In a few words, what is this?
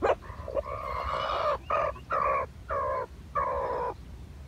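rooster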